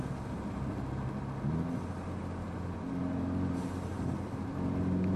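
Mercedes CLA250's turbocharged four-cylinder engine heard from inside the cabin while driving, its note stepping up and down as the throttle is worked.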